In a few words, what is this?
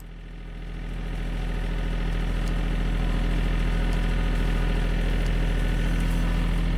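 tractor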